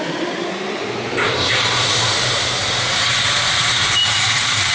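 A low steady rumble, with a hiss that swells in about one and a half seconds in.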